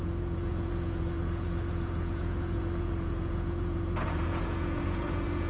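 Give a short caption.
Pickup truck driving: a steady engine hum with road noise.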